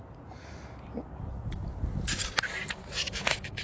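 Spinning fishing reel worked with a fish on the line: irregular clicks and scrapes from the reel and rod, crowded into the second half, over a low rumble.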